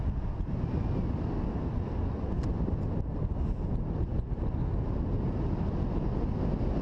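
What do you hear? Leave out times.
Wind noise: airflow buffeting the microphone of a camera carried by a paraglider pilot in flight. It is loud and steady, mostly low, and swells and eases a little.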